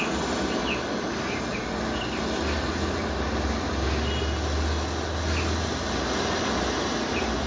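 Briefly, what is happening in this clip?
Gas torch on a mini LPG canister burning with a steady rushing flame noise.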